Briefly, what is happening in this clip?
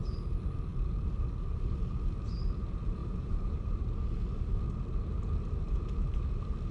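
Steady low rumble of wind on the microphone and tyres rolling during a bicycle ride, with a few short high chirps scattered through it.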